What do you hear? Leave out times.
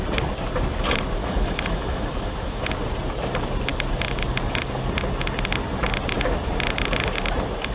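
Vehicle driving slowly along a rough gravel and dirt track: a steady engine hum with frequent clicks and knocks from the tyres on stones and the body rattling.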